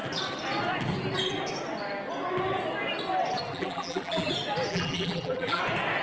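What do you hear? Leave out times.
Basketball bouncing on a hardwood gym floor during live play, amid indistinct calls and voices of players and spectators.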